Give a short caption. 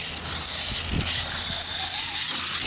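HPI Savage Flux brushless electric RC monster truck running on 6S LiPo batteries across grass. Its high motor whine swells and fades repeatedly as the throttle comes on and off.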